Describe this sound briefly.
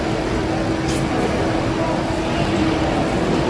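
Steady background din of a busy exhibition hall, with a constant low hum and faint far-off chatter.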